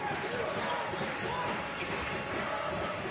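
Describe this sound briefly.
Live sound of an indoor basketball game: a ball bouncing on the hardwood court over steady crowd noise and background voices in a large hall.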